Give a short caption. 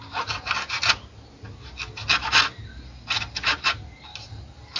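Loose hacksaw blade, worked by hand, scraping and rasping inside a drilled hole in green bamboo in short, irregular strokes as it clears out the leftover fibres.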